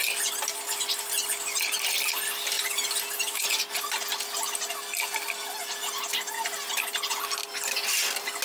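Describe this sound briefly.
A plastic ladle scraping and knocking in a pot of thick syrup, and syrup being poured through a funnel into a glass bottle, with irregular clicks and clinks. A steady low hum runs underneath.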